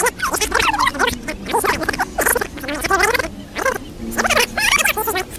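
Indistinct voices talking back and forth; no words come through clearly.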